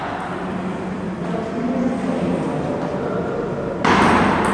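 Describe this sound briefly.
Table tennis ball struck back and forth in rallies: quick sharp pings off the bats and table.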